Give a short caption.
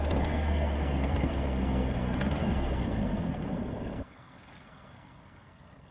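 Outboard motor on a small aluminium boat running steadily under way.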